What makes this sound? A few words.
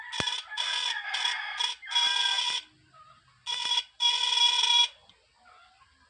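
fish shocker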